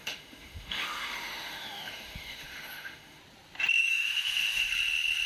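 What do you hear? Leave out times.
Corded electric drill boring a hole through a steel angle bar.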